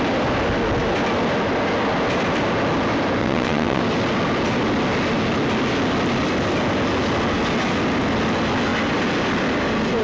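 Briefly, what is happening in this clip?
Double-stack intermodal freight train cars rolling past close by: a loud, steady rush of steel wheels on the rails that holds the same level throughout.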